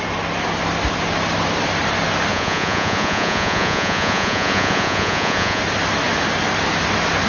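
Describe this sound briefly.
Heavy rain falling, a steady even rush of noise with a faint low hum underneath.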